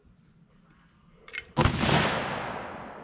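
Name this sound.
rifle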